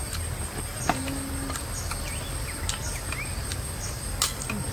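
Spoons clinking now and then against plates and bowls as people eat, a few separate light clicks, with a brief low hum about a second in over a steady low background rumble.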